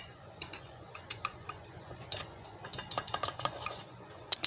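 Boiled potato chunks tipped from a mesh strainer into a pot, with scattered light clicks and taps as the strainer knocks the rim, and a few sharper knocks near the end.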